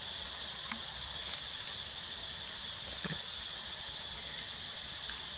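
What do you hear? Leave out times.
Steady high-pitched chorus of insects buzzing.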